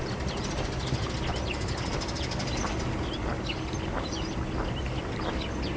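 Footsteps walking on a paved path while small birds chirp all around, over a steady low hum of distant traffic or machinery. A rapid fine ticking or trill joins high up between about a half and two and a half seconds in.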